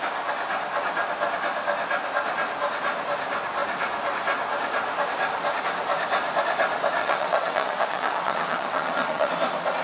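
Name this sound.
model train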